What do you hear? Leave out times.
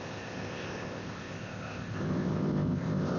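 A passing motor vehicle's engine.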